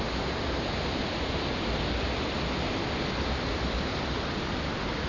玉門關, 埔里鎮成功里 - stream
stream
Binaural recordings
Sony PCM D100+ Soundman OKM II